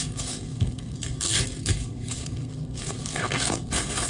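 Plastic bubble wrap rustling and crinkling as hands press and smooth it around an object, in irregular bursts, with a sharper crackle about one and a half seconds in.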